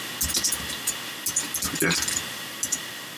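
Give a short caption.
Light, irregular clicks of typing on a computer keyboard, a few keystrokes at a time with short gaps between.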